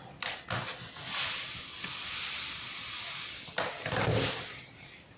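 Coarse semolina poured from a measuring glass into a baking tray: a soft hiss of falling grains for a couple of seconds, with a few light knocks of the glass before and after.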